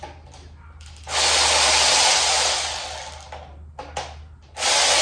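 Cordless power ratchet running in two bursts, one of about two seconds that winds down and a shorter one near the end, backing out the oil pan bolts on an engine block. Light clicks of the socket and extension being fitted come between the bursts.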